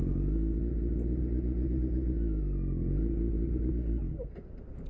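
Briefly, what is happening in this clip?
Turbocharged Suzuki Hayabusa inline-four running under a rider's helmet microphone, with wind noise. The engine note holds steady.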